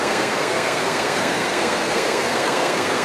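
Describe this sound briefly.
Steady seashore ambience: an even rush of seawater at a rocky, shelly shore, with no separate wave breaks or other events.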